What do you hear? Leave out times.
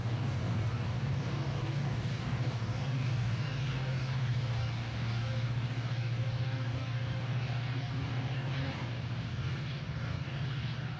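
MARC commuter train moving through a station and pulling away under diesel-locomotive power: a steady low engine drone, heaviest as the locomotive goes by mid-way, with a faint high whine that slowly rises in pitch.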